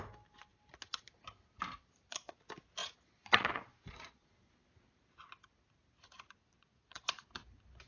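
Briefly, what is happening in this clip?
Pliers twisting the tabs of thin sheet-metal shield cans on a circuit board to free them: scattered sharp clicks and small metallic snaps.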